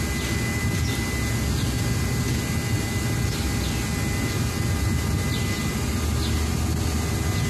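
Steady drone of a running engine or machine, with a thin steady whine and faint high chirps that repeat about once a second.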